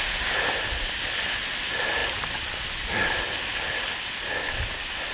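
Wind blowing on the microphone outdoors: a steady hiss with uneven low buffeting, and a few soft swishes about a half, three and four and a half seconds in.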